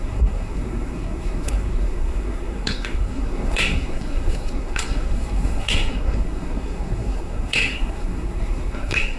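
Sharp snaps repeated about seven times, one to two seconds apart, each with a brief ringing tail, over a steady low hum.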